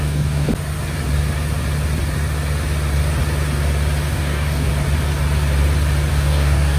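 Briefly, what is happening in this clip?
Komatsu D20P bulldozer's diesel engine running steadily under load while it pushes stones.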